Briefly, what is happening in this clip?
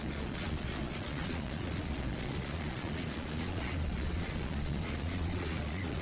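Graphite pencil scratching on sketchbook paper in many quick, light strokes with short pauses, faint and close.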